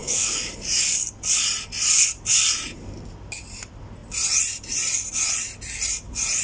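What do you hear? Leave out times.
A steel pocket-knife blade stroked by hand across a 600-grit DMT diamond sharpening plate with light pressure.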